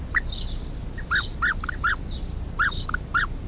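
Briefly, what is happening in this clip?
European bee-eaters calling: many short calls repeated in quick runs and overlapping each other, some higher-pitched and some lower.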